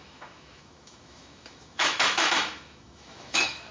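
Hard plastic card holder and its clear sleeve being handled: a quick run of four sharp crackling clicks about two seconds in, then a single sharp snap about a second and a half later.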